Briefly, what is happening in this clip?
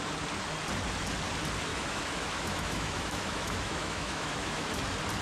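Small rocky mountain creek rushing and splashing over stones: a steady hiss of running water.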